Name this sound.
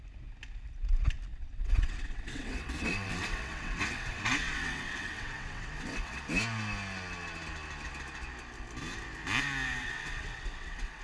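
motorcycle engine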